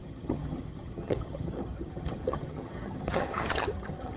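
A fish dropped back into the lake, splashing briefly about three and a half seconds in, after light knocks and clicks of it being handled and unhooked. A faint steady low hum runs underneath.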